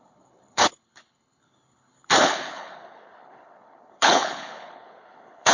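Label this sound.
rifle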